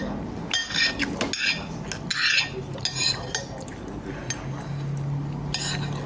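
A metal spoon and fork scrape and clink against a ceramic plate, pushing together the last of the fried rice. There are several sharp strokes in the first few seconds, then lighter scraping.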